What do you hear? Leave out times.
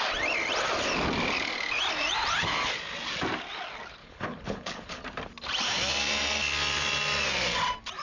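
Electric motor of a brushless RC short-course truck whining at full throttle, its pitch sweeping up and down as it accelerates and slows.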